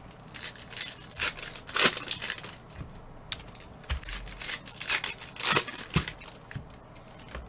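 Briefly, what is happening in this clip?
Plastic packaging being crinkled and torn open, in irregular bursts of rustling with short pauses between them.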